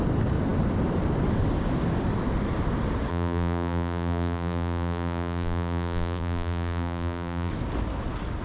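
Ocean surf washing up the beach and foaming over the sand in a steady rush, with wind on the microphone.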